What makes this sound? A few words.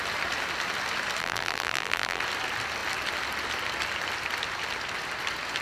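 audience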